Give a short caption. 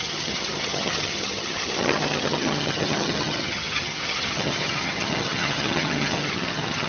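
Wind buffeting the microphone during a snowstorm: a steady rushing noise with irregular low rumbling gusts.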